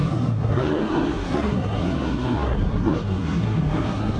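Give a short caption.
Dirt bike engine revving up and dropping back again and again as the rider works the throttle around a motocross track.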